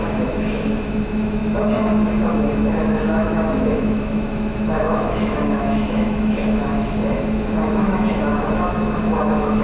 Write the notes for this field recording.
recorded on a platform of "summer station". local train idling. there is nobody on the platform to listen to the announcements about trains on different platforms. (roland -r07)